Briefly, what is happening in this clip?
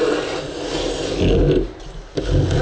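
Handling noise: scraping and rubbing against the microphone or the microscope.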